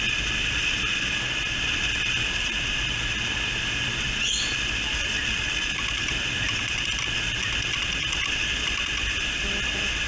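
Wallaby chewing crispy fried chicken: several short runs of rapid, fine crunching clicks in the second half, with a few at the very start. Under it is a steady high-pitched drone, and a single short chirp about four and a half seconds in.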